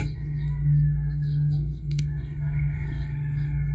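Birds chirping in the background over a steady low hum, with two sharp clicks, one just after the start and one at the very end.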